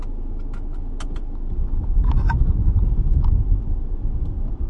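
Seatbelt being pulled across and buckled: a quick run of metallic clicks and rattles of the latch plate. From about two seconds in, a louder low rumble as the car starts moving.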